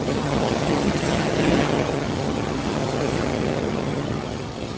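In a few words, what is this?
ocean waves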